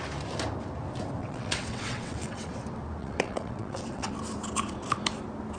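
Handling noise from a small plastic container being turned over and opened by hand: rustling with several sharp plastic clicks and snaps. It turns out to be empty.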